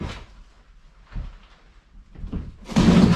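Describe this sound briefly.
Thin ceiling boards being pried loose and torn down with a crowbar: a long, irregular run of cracks, knocks and thuds as the panels split and come away.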